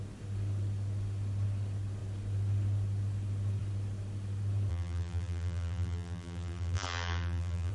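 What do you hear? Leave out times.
Microwave oven running with a steady low hum.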